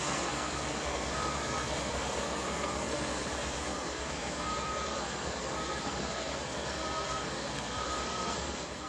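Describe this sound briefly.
Heavy diesel paving machinery running steadily, an asphalt paver and dump truck.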